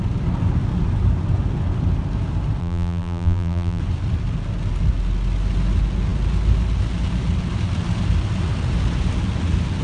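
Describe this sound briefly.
Inside a car driving through torrential rain on a flooded road: a steady low rumble of the car and its tyres running through water, with the hiss of rain and spray on the windscreen and body.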